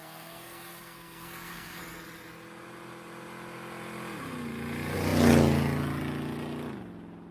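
Motorcycle engine running steadily, dropping in pitch about halfway through, then swelling to a loud pass-by about five and a half seconds in and fading before it cuts off suddenly.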